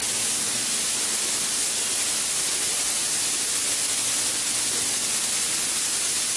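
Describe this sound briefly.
Steady rushing of water from an artificial waterfall, slowly growing a little louder.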